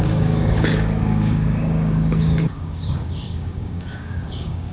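A steady low hum that cuts off abruptly about two and a half seconds in, leaving faint high chirps.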